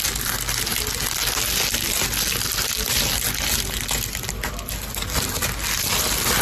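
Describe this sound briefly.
Plastic bubble wrap crinkling and crackling in the hands as it is unwrapped from a small item, a run of irregular sharp crackles.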